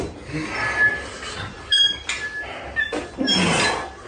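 Metal weight plates on an EZ curl bar clinking and rattling as the bar is lifted, with one sharp ringing clank about two seconds in and lighter metallic taps around it. A short vocal sound near the end.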